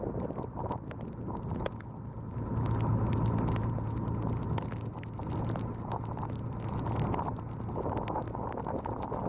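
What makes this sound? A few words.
boat motor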